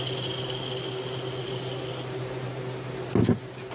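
Ball bearing on a Kress angle grinder's armature spinning freely by hand with a faint high whir that fades out a little over halfway through; spinning this freely means the bearing has lost its grease. A sharp knock about three-quarters of the way in.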